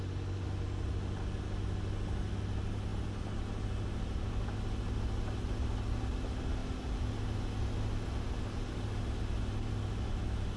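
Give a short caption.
Pickup truck driving on a gravel road: steady engine hum and tyre noise.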